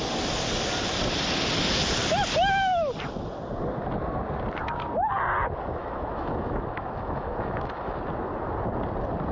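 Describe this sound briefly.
Rushing river water and wind buffeting the microphone from a kayak on a fast, muddy river.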